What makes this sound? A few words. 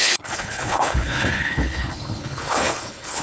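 cable handling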